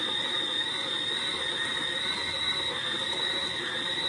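LILPARTNER tilt-head electric stand mixer running, its dough hook kneading a ball of dough in the stainless steel bowl, with a steady high-pitched motor whine.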